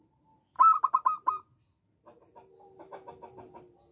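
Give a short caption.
Zebra dove (perkutut) calling.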